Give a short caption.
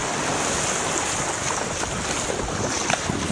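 Wind buffeting the microphone over open-sea water rushing and splashing along a paddled surfski's hull, with a few short knocks.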